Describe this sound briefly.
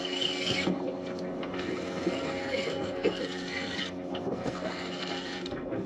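Small boat's engine running steadily at low revs, with water splashing against the hull.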